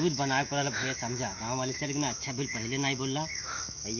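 Steady high-pitched chirring of crickets, with a man's low muttering voice under it.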